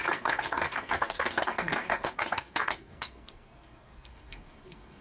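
Audience clapping that thins out to a few last scattered claps about two and a half seconds in, then stops, leaving faint room noise.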